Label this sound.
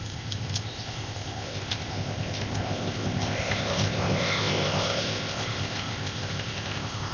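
vehicle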